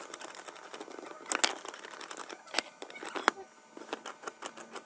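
Metal clinks and knocks of a rusty steel C clamp being handled and set against a bolted metal fixture, with small rattles between a few sharper clanks, the loudest about one and a half seconds in and about three and a half seconds in.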